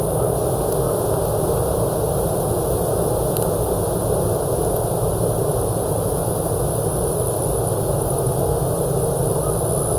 Recorded inside the metal piping of a cattle guard onto a Marantz PMD661 with a pair of DPA 4060s.
TX, USA